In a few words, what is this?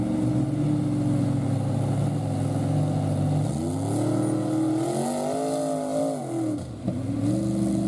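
truck engine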